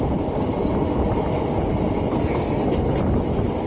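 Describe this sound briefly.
Passenger train coach running along the track, heard from its open doorway: a steady rumble of wheels on rails with clickety-clack over the rail joints.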